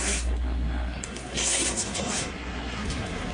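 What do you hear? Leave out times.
A person eating ramen noodles.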